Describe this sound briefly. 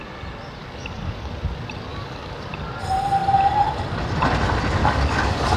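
Low-floor articulated tram rolling through a curve and passing close. A low rumble of wheels on rail grows louder.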